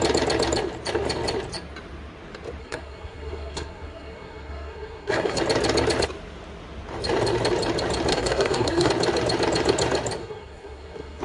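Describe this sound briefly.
Domestic sewing machine stitching free-motion embroidery, running in start-stop bursts of rapid needle strokes.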